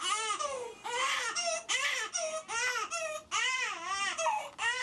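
Newborn baby crying hard in a quick run of short wails, each rising and then falling in pitch.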